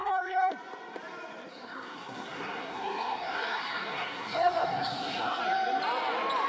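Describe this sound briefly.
Basketball play on a hardwood gym floor: sneakers squeaking in many short chirps and a basketball bouncing. Voices call out, echoing in the hall.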